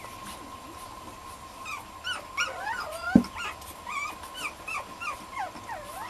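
Black & Tan Griffon puppies whimpering and yelping in a quick string of short, high, squeaky calls, with one sharp knock about halfway through.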